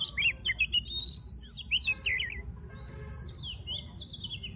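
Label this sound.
songbird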